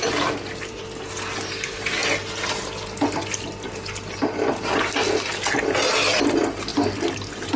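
Wooden spatula stirring wet chicken masala, with water just added, in a clay handi pot: irregular wet squelching and scraping strokes, busier and louder in the second half.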